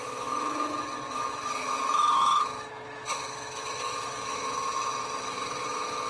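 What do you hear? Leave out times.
Bowl scraper taking a slow, light finishing cut across the inside of a wooden bowl spinning on a lathe: a steady scraping hiss with a few louder swells. The scraper cuts on a freshly raised burr to take off tool marks and irregularities.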